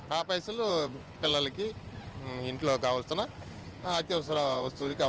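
Speech only: a man talking continuously in Telugu.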